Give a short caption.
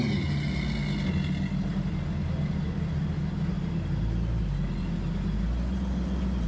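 Outboard motors idling with a steady low hum.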